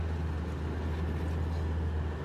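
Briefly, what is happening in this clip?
Truck engine running, heard from inside the cab as a steady low hum.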